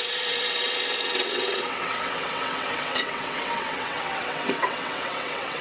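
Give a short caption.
Turning tool cutting the inside of a segmented wooden ring as it spins on a lathe: a steady hiss of steel shaving wood.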